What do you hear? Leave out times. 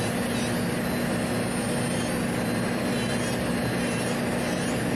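Electric nail drill (e-file) running at a steady speed with a steady hum, its bit filing and shaping an acrylic nail.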